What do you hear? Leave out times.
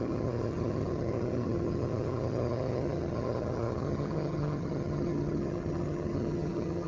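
Aprilia RX125 motorcycle engine running on the move. Its note holds steady.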